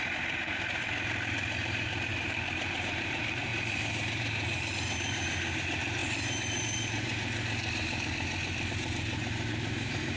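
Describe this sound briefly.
GE U20C diesel-electric locomotives approaching with a steady low engine drone that grows gradually louder as the train nears.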